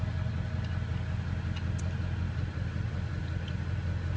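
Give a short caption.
A steady low engine hum, with a few sharp light clicks as the pump's metal probe is worked into the reservoir port.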